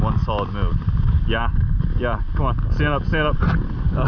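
Indistinct human voices, with no clear words, over a steady low rumble of wind on the microphone.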